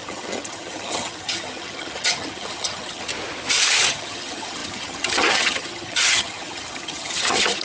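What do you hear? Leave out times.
Water splashing and pouring in short, irregular bursts, a couple dozen over half a minute, above a steady low hiss.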